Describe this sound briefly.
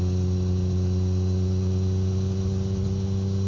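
Inline three-cylinder engine of a 2017 Triumph Street Triple 765R, heard through its SC Project SC1-R titanium exhaust while riding at part throttle. The revs rise and fall with a few gear changes.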